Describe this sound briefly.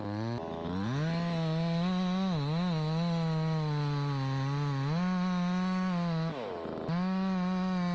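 Proyama PCX68 68cc two-stroke chainsaw with a 24-inch bar cutting into the base of an ash trunk at full throttle, its revs repeatedly dipping under load and recovering.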